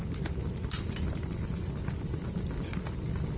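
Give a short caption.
Crackling fire ambience.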